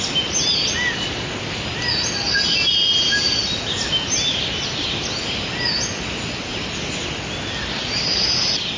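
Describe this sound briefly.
Birdsong ambience.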